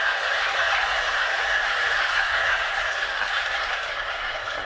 hydrophone recording. the boar is passing by...
7 June 2019, 18:40